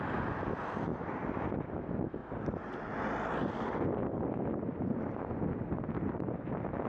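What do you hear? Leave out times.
Wind rushing over a bicycle-mounted camera's microphone while riding in traffic, mixed with road and engine noise from vehicles alongside.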